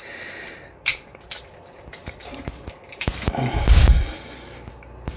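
Handling of a plastic Transformers action figure: rubbing of plastic and skin with scattered small clicks of parts, and a louder knock and thump of handling about three to three and a half seconds in.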